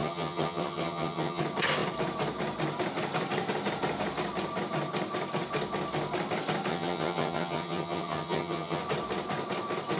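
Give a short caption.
CNY E900 computerized embroidery machine stitching out a design: a steady, rapid needle-and-hoop rhythm. Three sharp clicks break in.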